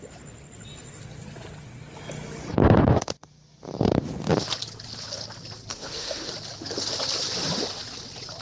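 Water splashing and sloshing as feet wade through a shallow muddy stream and a hand net is swept through it. A loud low thump comes just before three seconds in, then after a brief break a steady splashing hiss of water takes over.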